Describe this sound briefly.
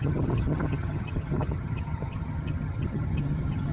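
Wind buffeting the microphone.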